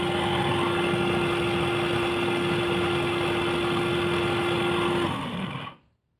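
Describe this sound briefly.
Small benchtop metal lathe running steadily, its cutting tool turning down a white plastic cylinder on a steel shaft, with a steady high motor whine.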